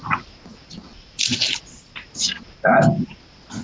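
A mostly quiet pause with a few short, faint breathy or rustling noises, then a voice saying a single word about three seconds in.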